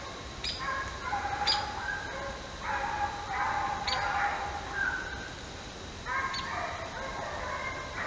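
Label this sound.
beagle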